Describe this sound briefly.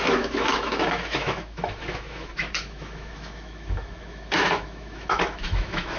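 Handling a cardboard box of OxiClean stain remover powder and the plastic bag inside.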